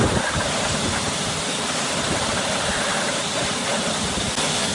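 Pressure washer jet blasting water onto a chrome wheel and tyre, rinsing off wheel cleaner: a loud, steady spray hiss that cuts off abruptly at the end.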